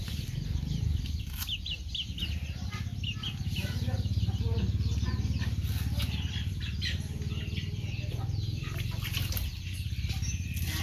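Chickens clucking and chirping, with short high calls scattered throughout, over a steady low rumble.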